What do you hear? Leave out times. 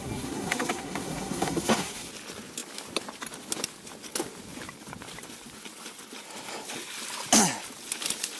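Steel hardtail mountain bike rolling over rock and gravel.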